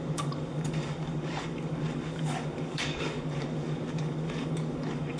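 Two people chewing a chocolate-coated flaky wafer roll: scattered small crunches and clicks. A steady low hum runs underneath.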